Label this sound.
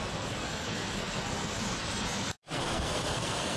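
waterfall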